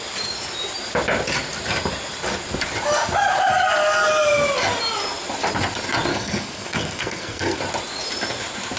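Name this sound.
rooster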